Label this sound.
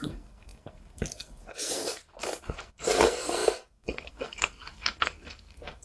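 chewing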